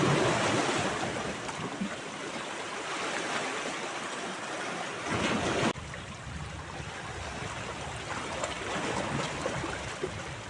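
Small sea waves lapping and washing against shoreline rocks, an even rushing wash. The sound changes abruptly about five and a half seconds in.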